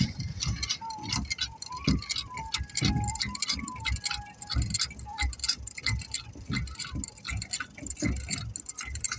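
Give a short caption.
Bitumen sprayed from a hand-held hose lance onto crushed stone, a dense, irregular crackling and pattering that keeps up throughout.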